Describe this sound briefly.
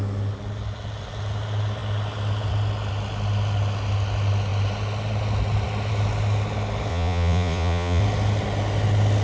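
Massey Ferguson 6180 tractor's straight-piped engine running steadily under mowing load, a strong low hum.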